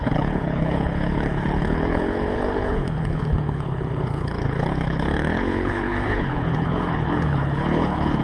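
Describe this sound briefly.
Honda CRF250X dirt bike's single-cylinder four-stroke engine, heard up close from the rider, revving up and easing off repeatedly as the bike is ridden.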